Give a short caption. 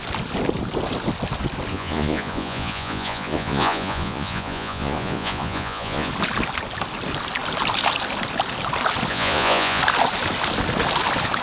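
Wind buffeting the microphone over water rushing and splashing along an Epic V8 surfski's hull as it is paddled through choppy water, with irregular splashes from the paddle strokes.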